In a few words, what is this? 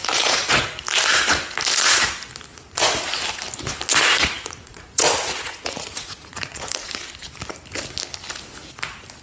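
slime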